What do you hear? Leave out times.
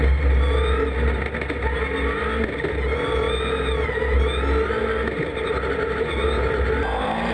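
Dacia Duster rally race car heard from inside the cabin, its engine revving hard and rising and falling in pitch through gear changes.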